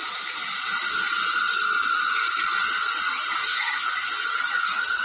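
Bathroom sink tap running steadily as a child rinses her hands under it. The water is shut off abruptly near the end.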